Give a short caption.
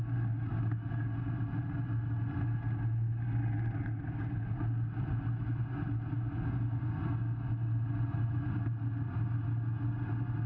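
Lifted 4th-gen Toyota 4Runner with a solid front axle driving on a dirt road in four-wheel drive, heard from beneath the truck: tyre and gravel noise over a steady low drone.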